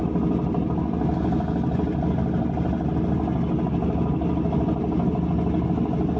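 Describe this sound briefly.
Fishing trawler's engine running steadily at an even speed.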